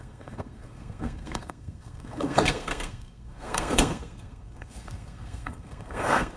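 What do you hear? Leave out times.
Bestop soft-top fabric being handled, its window panel's edge sliding along a plastic extrusion: three scraping swishes with a few light clicks between them.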